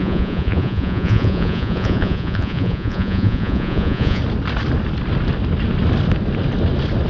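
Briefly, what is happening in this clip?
Wind rushing over a helmet-mounted GoPro's microphone during a fast mountain-bike descent, a steady low rumble, with tyres rolling on a dirt trail. Short clicks and rattles from the bike are scattered through it.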